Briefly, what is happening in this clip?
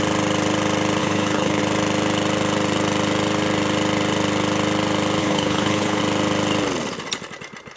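Mountfield 414 lawn mower's four-stroke petrol engine, primed and pull-started.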